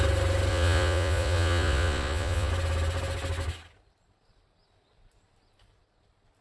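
Honda NS250F two-stroke V-twin engine running steadily, then cutting off suddenly about three and a half seconds in, followed by a few faint clicks.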